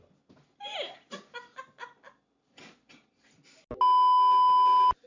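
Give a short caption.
Laughter with scattered short bursts.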